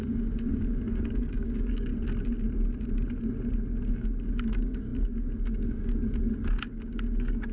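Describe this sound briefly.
Scooter riding along a street: a steady, muffled rumble of motor and road vibration, with scattered light rattles and clicks.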